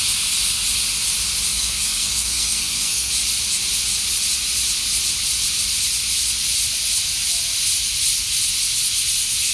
Dēnghuī Boulevard, Danshui District, New Taipei City - Cicadas
New Taipei City, Taiwan, 11 July, 05:03